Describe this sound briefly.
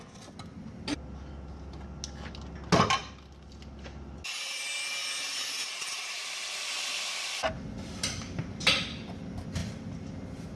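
A pry bar working the rear upper A-arm free from a Jeep Grand Cherokee WJ's frame and axle: scattered sharp metal knocks and clanks with scraping between them.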